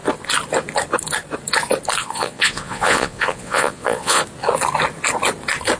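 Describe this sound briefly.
Crunching and chewing of crisp, sesame-coated pumpkin cakes: a quick, irregular run of crackles as the crust is bitten and chewed.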